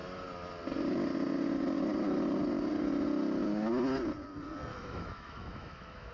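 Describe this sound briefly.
2001 Honda CR125 two-stroke single-cylinder motocross engine being ridden hard.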